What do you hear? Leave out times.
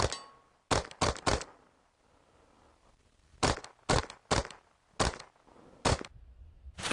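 Gunfire from AR-15-style rifles.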